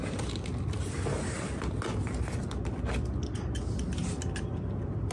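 Corrugated cardboard box being opened by hand: flaps pulled open and pressed flat, scraping and rustling, with scattered clicks and one sharp, loud click about two seconds in.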